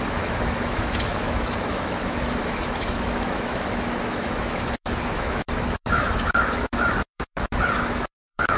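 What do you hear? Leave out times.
Outdoor ambience: a steady low rumble of wind and background noise, with wild birds calling.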